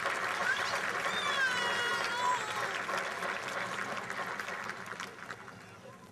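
Outdoor crowd applauding, with a cheer rising over the clapping about one and a half seconds in; the clapping thins and fades out near the end.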